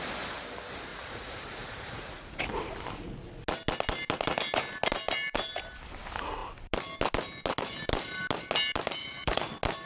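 Steady hiss, then from about three and a half seconds in rapid strings of 9mm pistol shots from a Glock 17 with a Trident Defense Poseidon slide, each shot followed by the ringing of steel targets being hit. There is a brief pause about six and a half seconds in before the firing resumes.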